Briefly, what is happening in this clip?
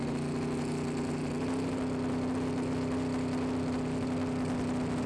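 Drag-racing car's engine running at full throttle.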